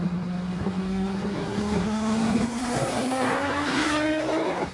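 Audi 200 20v's built turbocharged 2.3-litre five-cylinder accelerating hard past on a flyby, its revs climbing steadily with a thin high whine rising alongside. The note swells loudest as the car goes by and then drops away abruptly near the end.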